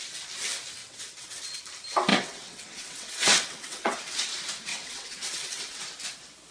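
A tabby cat batting and nosing a small toy across a hardwood floor: a few short knocks and scrapes, the loudest about two and three seconds in.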